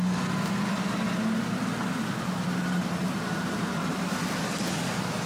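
Power-folding side mirror motor of a GMC Yukon XL Denali whirring as the mirror folds: a steady hum for about two seconds, then, after a short pause, again for about a second.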